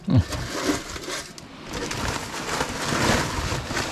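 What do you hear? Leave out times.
Rustling and crinkling of a woven plastic feed sack and dry hay being handled and stuffed by hand.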